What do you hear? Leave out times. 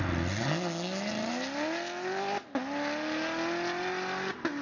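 C7 Chevrolet Corvette's V8 pulling away at low revs.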